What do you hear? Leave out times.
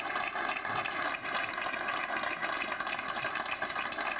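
A large crowd giving a standing ovation: dense, steady clapping from many hands.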